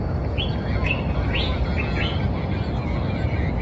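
Birds chirping, about four short sweeping chirps in the first half, over a steady low rumble of outdoor background noise.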